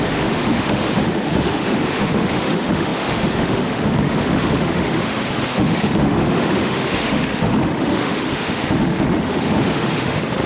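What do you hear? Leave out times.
Professional fireworks display: a dense, continuous barrage of overlapping firework bangs and crackles.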